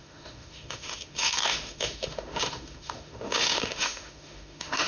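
Printed wrapper of an ice-cream cone being peeled and torn off by hand, crinkling and ripping in a few short bursts, the loudest about one and a half seconds in and again past three and a half seconds.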